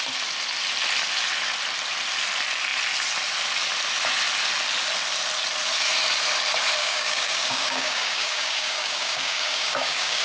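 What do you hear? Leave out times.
Salmon fillets with sliced ginger and garlic sizzling steadily in hot oil in a nonstick frying pan. A few short clacks of two wooden spatulas against the pan come as the pieces are turned over.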